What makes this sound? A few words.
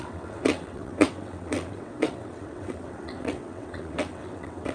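chewing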